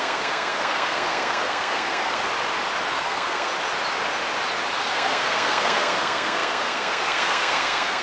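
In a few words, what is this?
sea waves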